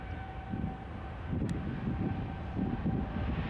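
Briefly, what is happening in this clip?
Jet airliner engines running: a steady whine over a low rumble.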